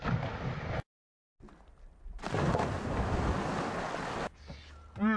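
A splash as a person jumps feet-first into a swimming pool, a short noisy burst about half a second in. After a brief gap, a louder, steady rushing noise lasts about two seconds.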